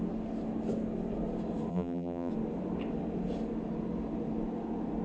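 A steady low hum over a soft hiss, like a small motor or fan running, with a faint light click about three seconds in.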